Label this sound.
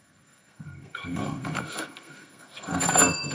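bell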